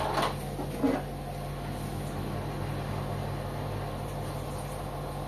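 Indesit front-loading washing machine mid-wash, its drum turning the load: a steady motor hum, a short swish of tumbling laundry at the start and a single thud about a second in as the load drops in the drum.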